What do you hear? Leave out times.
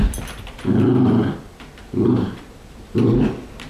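Dogs growling during a tug-of-war game over a rope-like toy.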